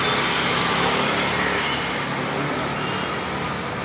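Steady hum of road traffic, with no sharp or separate sounds standing out.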